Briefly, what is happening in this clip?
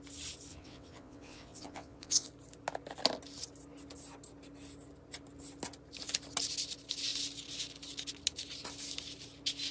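Paper rustling, sliding and crinkling as hands fold, press and fit kraft-paper and patterned-paper pieces of a small handmade notebook, with scattered light taps and clicks, over a steady low hum.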